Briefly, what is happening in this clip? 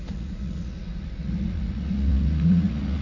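Hyundai Kona's 1.6-litre turbocharged four-cylinder petrol engine idling steadily in a sale test of the engine, which is rated as running good.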